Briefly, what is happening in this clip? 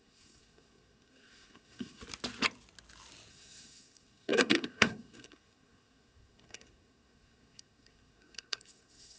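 Hands handling plastic cosmetic cases and lipstick tubes, with scattered clicks and taps of hard plastic. Later come short bursts of rustling and crinkling as a plastic bag of slime is opened.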